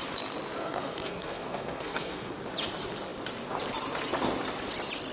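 Épée fencers' footwork tapping and scuffing on the piste, with short metallic clinks of the épée blades touching, a couple of them ringing briefly.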